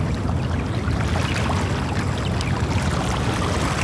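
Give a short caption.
Small waves lapping and washing over a pebble beach, a soft steady wash that swells up and dies back a couple of times.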